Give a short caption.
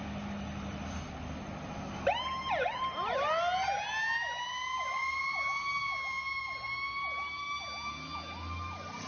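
Fire engine's diesel engine running steadily as the apparatus leaves the station.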